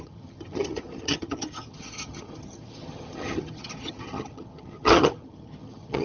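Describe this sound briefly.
Metal clinks and clanks of a PT-1 petrol camping stove being handled in its tin case as its folding pot supports are set up. A run of separate knocks.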